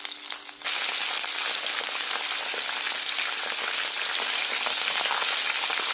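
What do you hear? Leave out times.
Meat-stuffed green peppers frying in hot oil: a steady crackling sizzle.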